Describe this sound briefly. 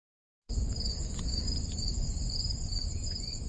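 Insects chirping, like crickets.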